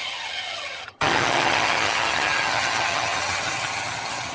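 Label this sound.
car engine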